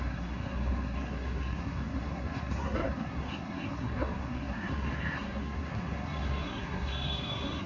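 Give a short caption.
City road traffic on wet streets: a steady rumble and tyre noise with short car-horn toots now and then.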